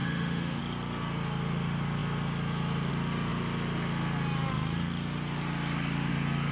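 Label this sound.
lawn mower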